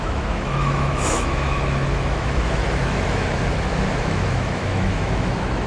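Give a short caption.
Steady low hum inside a parked car's cabin, with its engine idling and air conditioning running.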